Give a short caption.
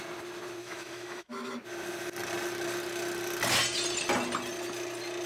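Wood lathe running with a steady motor hum and the scraping hiss of a gouge cutting a spinning glued-up alder handle blank.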